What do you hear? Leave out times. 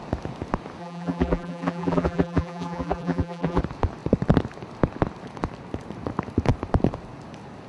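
Heavy rain.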